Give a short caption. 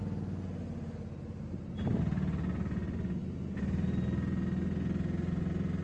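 Auto-rickshaw engine running with a steady low drone, heard from inside the open cabin while riding.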